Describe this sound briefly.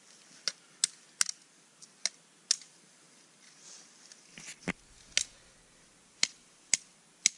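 Machete blade chopping a wooden stick, trimming limbs off it.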